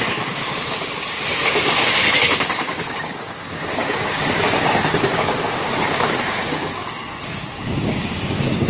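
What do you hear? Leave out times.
Indian Railways express train of ICF passenger coaches passing at speed, its wheels clattering over the rail joints in a loud, continuous rush.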